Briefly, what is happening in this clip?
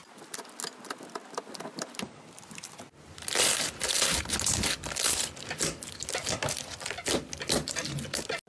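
Hands poking and kneading slime: a rapid run of small sticky clicks and pops.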